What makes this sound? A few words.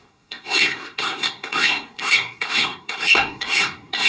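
file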